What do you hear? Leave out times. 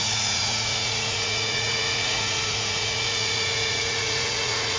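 Align T-Rex 450 Pro electric RC helicopter in flight: a steady high whine from the motor and drive, with the rotor's hum beneath it. The pitch wavers and sweeps as the helicopter manoeuvres.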